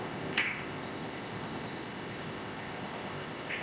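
A single sharp click of a cue striking a carom ball in a three-cushion shot about half a second in, then a much fainter knock near the end, over a quiet hall.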